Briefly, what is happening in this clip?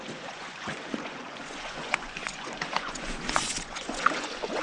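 A hooked silver (coho) salmon thrashing and splashing in shallow water at the riverbank, in several irregular bursts.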